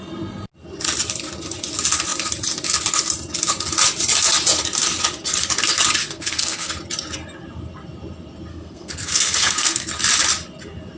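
Aluminium foil crinkling and crackling as hands unwrap it from steamed rolls, in irregular bursts for about six seconds, then again for a second or so near the end.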